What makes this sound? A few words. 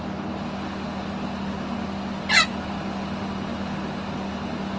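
parakeet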